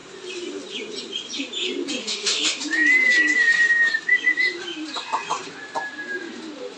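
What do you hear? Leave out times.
Domestic pigeons in a loft cooing continuously in low, wavering calls.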